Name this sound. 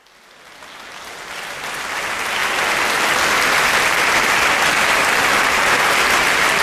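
audience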